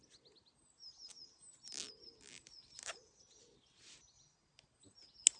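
Songbirds singing high, wavering trills, over soft rustling and clicking of hands handling dry leaves and camouflage mesh. A single sharp click, the loudest sound, comes near the end.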